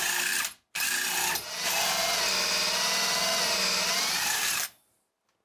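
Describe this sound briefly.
Cordless drill driving a hole saw and pilot bit into a steel door.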